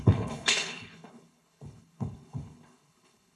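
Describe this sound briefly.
Metal clunks and scraping as the differential carrier and ring gear are worked loose and shifted inside a 1966 Corvette's differential housing.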